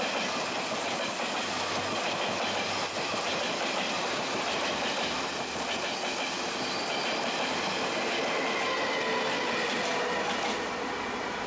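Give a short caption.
A Taiwan Railways E1000 push-pull Tze-Chiang express running past close by on the platform track.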